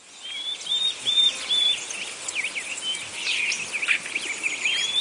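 Several birds singing and calling in woodland: short chirps and whistled notes over a very high, faint ticking that repeats about four times a second. Near the end it cuts suddenly to a steady low rumble with a constant high insect trill.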